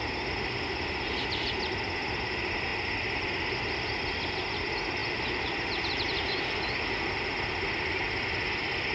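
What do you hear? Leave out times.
Steady outdoor ambience at an African watering hole: a constant high-pitched chorus over a low rumble.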